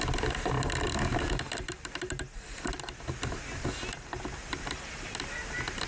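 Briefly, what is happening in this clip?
Wind buffeting the microphone.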